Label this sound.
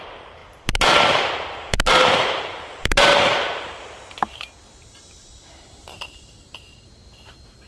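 pistol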